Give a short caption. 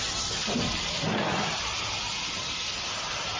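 Machinery of an automated car body-shop line, with robots and clamping fixtures, running as a steady mechanical background.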